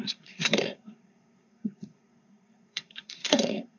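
Small metal screws clinking as they are handled and set into the holes of a water block's metal top: a cluster of quick clinks under a second in, and a louder cluster near the end.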